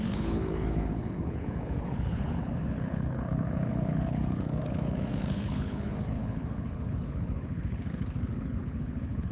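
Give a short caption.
A long column of Vespa scooters riding past one after another, their small engines running continuously.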